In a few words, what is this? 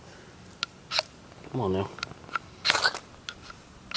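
ferro rod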